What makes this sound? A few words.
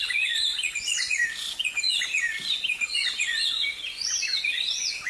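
birds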